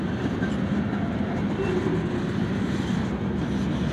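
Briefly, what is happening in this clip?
Freight train's gondola cars and a flatcar rolling past, a steady low rumble of steel wheels on the rails.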